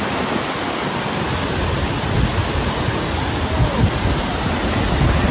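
Mountain stream rushing and cascading over rocks and a small waterfall: a steady, even rush of water. A few low bumps come through near the middle and the end.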